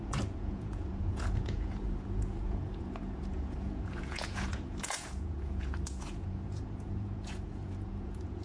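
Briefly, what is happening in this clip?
Thick, gummy slime studded with foam beads being kneaded and squeezed by hand, giving scattered small clicking pops and crackles as trapped air bubbles pop.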